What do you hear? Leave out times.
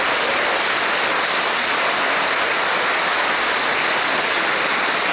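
Concert audience applauding steadily after an orchestral performance.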